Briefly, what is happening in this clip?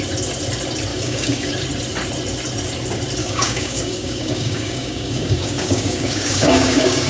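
Kitchen faucet running steadily into a stainless-steel sink while dishes are washed by hand under the stream. A few sharp knocks of dishware against the sink stand out.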